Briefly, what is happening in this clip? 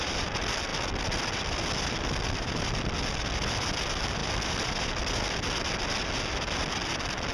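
Strong wind buffeting the microphone in a low rumble, with the rush of breaking surf.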